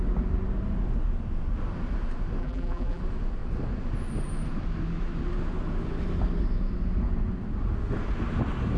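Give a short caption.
BMW M140i's turbocharged 3.0-litre straight-six heard from inside the cabin, its pitch rising and falling as the car accelerates and eases off through a run of corners, over steady tyre and road noise.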